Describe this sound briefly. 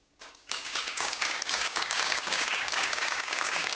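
After a brief quiet.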